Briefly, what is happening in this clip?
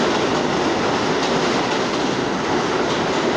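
New York City subway trains running through an underground station: a steady loud rumble and clatter of steel wheels on the rails, with a faint wheel squeal.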